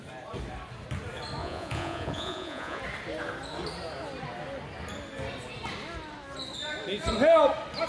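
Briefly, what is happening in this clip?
A basketball bouncing on a gym floor during play, with voices calling out in an echoing hall.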